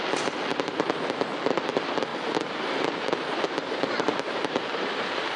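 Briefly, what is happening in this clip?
Fireworks going off.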